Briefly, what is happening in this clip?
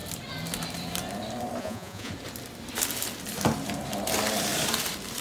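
Clear plastic plant sleeves crinkling and rustling as sleeved potted plants are handled and set down beside a cardboard shipping box.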